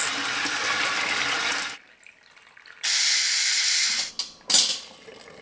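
Dried scarlet runner beans poured from a box into a stainless steel pot: a dense rattling rush lasting about two seconds. After a short pause comes a second, shorter rush of hissing steam venting from the Instant Pot Max pressure canner.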